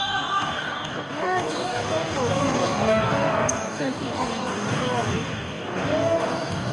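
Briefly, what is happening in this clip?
A basketball being dribbled on a hardwood gym floor in a large, echoing sports hall, with short high squeaks of sneakers on the wood.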